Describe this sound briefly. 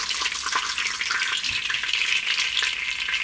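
Hot olive oil and chicken drippings sizzling steadily in a stainless steel pot, with small crackling pops.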